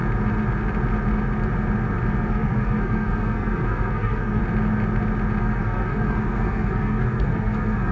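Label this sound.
aircraft engine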